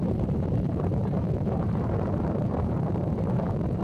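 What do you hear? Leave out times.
Airbus A320neo's jet engines running at low power, a steady low rumble, with wind buffeting the microphone.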